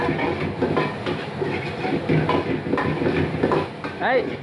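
Metal ladle scraping and knocking against a steel wok as fried rice is stir-fried and tossed over a gas flame, with the rice sizzling. A short shout about four seconds in.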